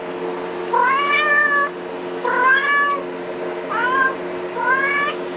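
Recorded kitten meows played through a phone speaker: about five short, high mews rising in pitch, roughly one a second, over a steady low hum.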